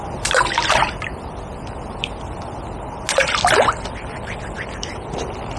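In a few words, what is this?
splash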